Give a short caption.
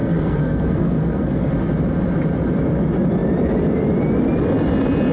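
Airbus A320's jet engines spooling up for take-off, heard from inside the cabin.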